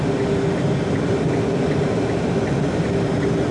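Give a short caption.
Steady running noise of a moving car: engine hum and road noise at an even level.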